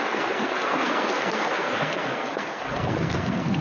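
Calm lake water lapping gently at a rocky shore, with light splashes and drips. A low rumble joins about three seconds in.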